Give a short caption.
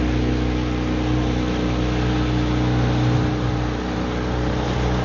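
A 10 hp outboard motor running steadily at speed on a small boat, with water rushing past the hull.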